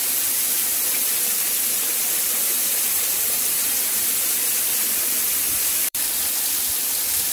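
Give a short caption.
Waterfall close by.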